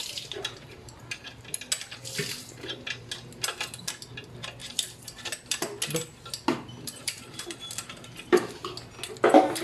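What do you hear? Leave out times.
Irregular light metallic clicks and clinks of bike-rack mounting hardware being handled and fitted against the bicycle's rear frame.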